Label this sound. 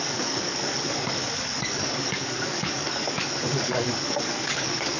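chisel and mallet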